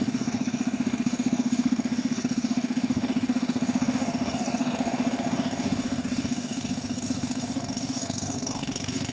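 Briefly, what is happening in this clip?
New Holland 3230 tractor's diesel engine running steadily while driving an air compressor, a constant mechanical drone.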